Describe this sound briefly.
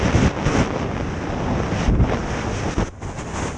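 Freefall wind rushing over the microphone during a tandem skydive.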